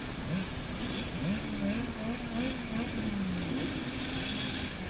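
Distant motocross dirt bikes revving on the track, their engine pitch rising and falling several times.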